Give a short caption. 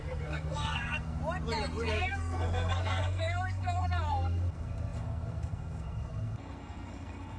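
Five-ton military cargo truck's diesel engine running as it drives.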